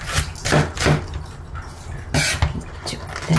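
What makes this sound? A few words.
knife chopping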